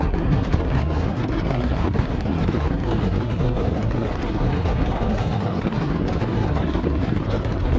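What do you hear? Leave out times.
Steady wind rush buffeting the microphone of a Yamaha Ténéré 700 motorcycle cruising at road speed, with the bike's engine and tyre noise running underneath.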